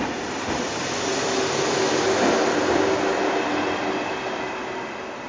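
TGV Réseau high-speed trainset rolling slowly past a platform as it moves away, with a few wheel clicks early on. A steady low hum joins in about a second in as the trailing power car draws near. The sound is loudest mid-way and fades as the train leaves.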